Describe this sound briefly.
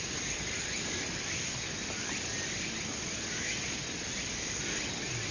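Steady outdoor background noise, mostly a high hiss.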